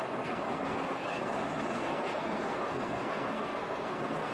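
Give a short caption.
Running noise of a Metrowagonmash 81-775 "Moscow-2024" metro train heard inside the car: a steady rush and rumble with wheel clatter on the rails. The clatter grows louder a few times.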